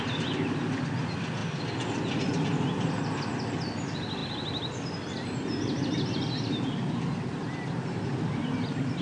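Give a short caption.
Case Puma 150 tractor and New Holland BR7050 round baler working at a distance, a low steady engine rumble. Birds sing in short chirping phrases over it throughout.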